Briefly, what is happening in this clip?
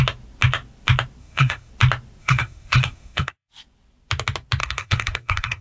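Dareu EK75 Pro gasket-mount mechanical keyboard, with Dareu Sky V3 linear switches and PBT double-shot keycaps, typed on fast with both hands.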